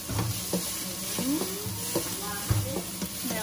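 Chopped onions and garlic sizzling in a hot wok, with a spatula stirring them and knocking against the pan.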